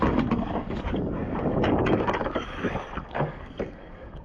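Wind buffeting the microphone and water sloshing against a fishing kayak, with scattered knocks from handling the rod and reel while a fish is on. It is loudest over the first two seconds or so and eases off toward the end.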